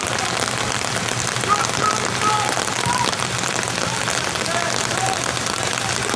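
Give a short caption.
Steady rain pattering, a dense crackle of many drops.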